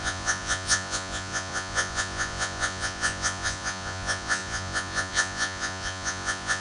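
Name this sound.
spice grinder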